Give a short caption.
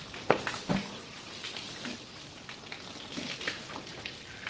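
Wet crackling and spattering as liquid is flushed into an Asian elephant's opened leg abscess and runs back out, a steady sizzle-like hiss with many small ticks.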